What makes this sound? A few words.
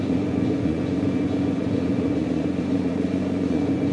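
car engine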